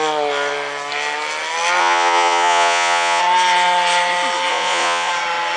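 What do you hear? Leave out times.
Small engine of a radio-controlled model airplane in flight, running steadily with a pitched drone.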